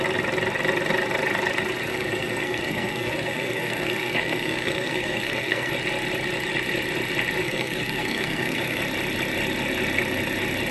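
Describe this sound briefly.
Small thermoacoustic engine running: a steady mechanical whirr and rattle of its piston, crank and spinning flywheel, which also turns a tiny generator motor.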